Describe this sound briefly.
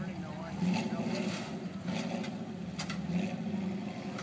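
Rock-crawler buggy's engine running under load as it crawls over a rock ledge, revving up in several short bursts, with a few sharp knocks.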